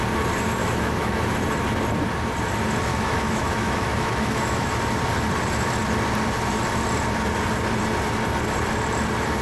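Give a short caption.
Steady drone of ship engines, with a constant hum running through it, as a harbour tug works close alongside a large ship.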